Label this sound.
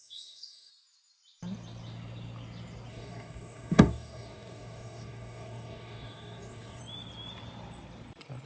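bird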